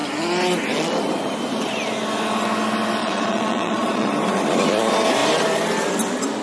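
Sped-up street traffic: car engines passing close at an intersection, many pitches gliding up and down over tyre noise. The loudest pass comes about four and a half seconds in.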